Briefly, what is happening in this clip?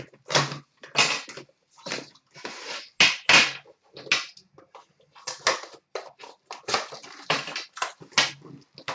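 Packaging of a hobby box of 2014-15 Upper Deck The Cup hockey cards crinkling and tearing in quick irregular crackles as the box is unwrapped and its metal tin is taken out and opened.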